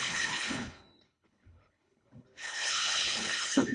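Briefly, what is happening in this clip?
Tool work at a plastic electrical box on a wooden wall: scattered light knocks.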